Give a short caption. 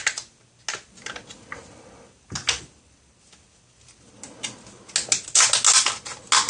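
Crinkling and tearing as a Kinder Joy egg's foil seal is peeled off its plastic capsule by hand, with clicks of the plastic capsule being handled and opened. The sound comes in short irregular bursts.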